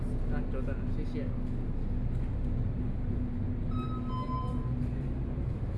Yilan Transfer Station, Yilan City - In convenience stores
In convenience stores
Sony PCM D50+ Soundman OKM II
Yilan County, Taiwan